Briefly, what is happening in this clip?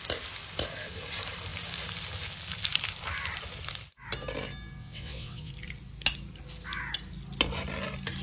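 Poha (flattened rice) deep-frying in hot oil in a metal kadhai, a steady sizzle, with a wire spider skimmer stirring and clinking against the pan a few times as the fried poha is scooped out.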